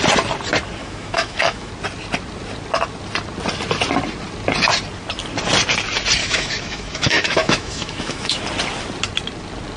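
Irregular clicks and taps of hands handling small objects close to the microphone, scattered through the whole stretch with a few sharper knocks.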